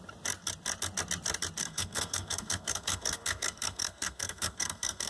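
Detented rotary wafer switch (the Nikko NR-515 receiver's speaker selector) clicking rapidly through its positions, about eight clicks a second. It is being turned back and forth by a knob to work contact cleaner into its contacts.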